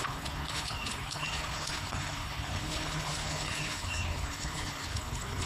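A motor vehicle engine runs with a low, steady hum. A few sharp clicks and taps come between about a half and one and a half seconds in.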